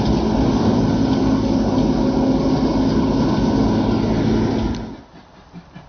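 Diesel shunting locomotive's engine running steadily while it moves off with a rake of coaches. The sound cuts off abruptly about four and a half seconds in, leaving only faint, quiet background.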